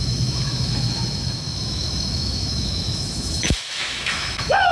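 A single shot from a Winchester Model 70 big bore PCP air rifle firing a .357 pellet, one sharp crack about three and a half seconds in, heard from about 40 yards away near the target.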